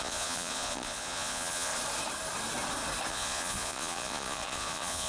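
Narrow-gauge Garratt steam locomotive pulling away slowly, with a steady loud hiss of steam as it moves off.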